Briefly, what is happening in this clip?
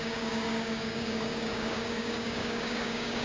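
Multirotor motors and propellers of an RC tricopter, heard from on board: a steady hum with a hiss over it.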